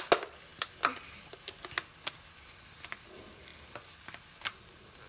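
Pancake batter sizzling on a hot pan as it is scraped out of a bowl with a spatula and dropped in. A steady hiss runs under a scatter of sharp clicks from the spatula knocking against the bowl, most of them in the first couple of seconds.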